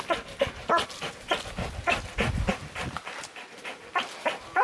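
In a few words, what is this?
dog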